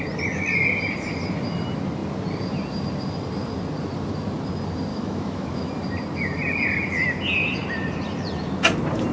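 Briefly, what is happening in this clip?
Small birds chirping and singing on and off over a steady outdoor background.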